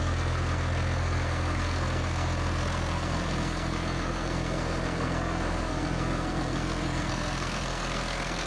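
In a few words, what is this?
tractor engine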